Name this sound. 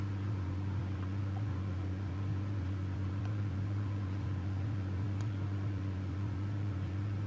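hum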